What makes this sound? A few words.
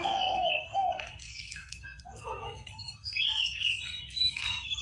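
bird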